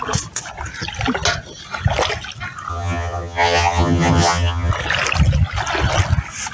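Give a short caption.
Shallow sea water sloshing and splashing in irregular swishes as a person wades slowly through it.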